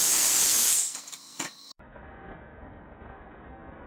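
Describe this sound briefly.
Homemade rocket engine with a convergent-divergent nozzle firing at full power.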